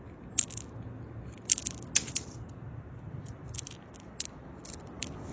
Sound effects > Other
Falling Rocks
Just some test sounds for a project of mine, created by dropping rocks on a sidewalk.
Quiet, Wind, Rocks